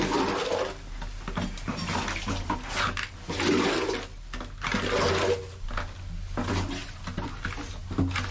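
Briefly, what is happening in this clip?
Oily sludge being scooped by hand from the bottom of an underground oil tank with a plastic scoop and dumped into a bucket, cleaning out the residue.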